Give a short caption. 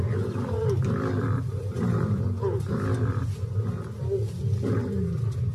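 Lioness snarling and growling in a rapid string of rough calls while defending a kill against a mobbing attack.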